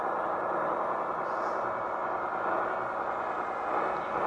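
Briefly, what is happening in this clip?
Radio-controlled scale model trucks driving, giving a steady whirring running noise.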